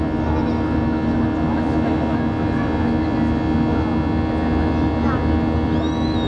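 Steady roar of a Boeing 737-800's CFM56-7B turbofan engines at climb power, heard inside the cabin: a dense rush of air noise over steady low hum tones. Near the end a brief thin high tone rises and falls.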